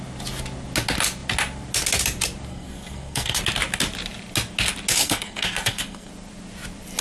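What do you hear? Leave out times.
Computer keyboard being typed on.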